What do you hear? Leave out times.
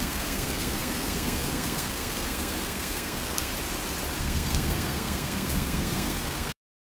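Heavy rain falling steadily.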